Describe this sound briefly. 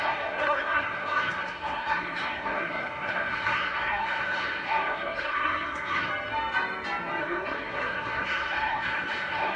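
Change ringing on a 20 cwt ring of eight church bells, heard from the ringing chamber below: a continuous, evenly paced stream of bell strokes from the bells swung full circle.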